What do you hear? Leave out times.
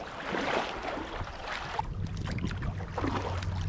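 Kayak paddle strokes.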